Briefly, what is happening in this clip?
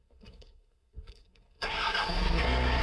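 A few faint knocks.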